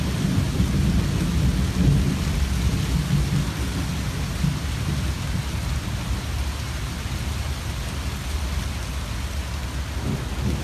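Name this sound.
thunderstorm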